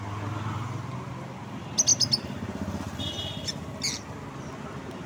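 Caged lovebirds chirping: a quick run of sharp high chirps about two seconds in, then a shorter call and one more chirp, over a low steady rumble.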